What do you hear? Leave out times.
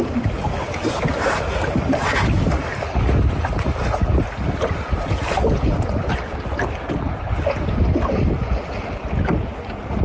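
Wind buffeting the microphone on a small fishing boat, with scattered knocks, clunks and rustles of handling.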